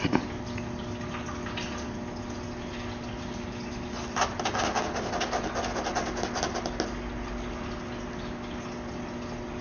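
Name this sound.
kitten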